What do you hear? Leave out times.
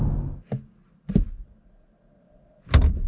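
The 1.6-litre turbo four-cylinder of a Hyundai Tucson Hybrid, heard from inside the cabin under full-throttle acceleration. Its note climbs with the revs and drops at each upshift of the six-speed automatic.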